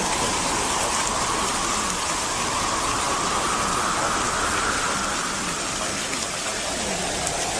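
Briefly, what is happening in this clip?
Howling wind over a steady rushing hiss.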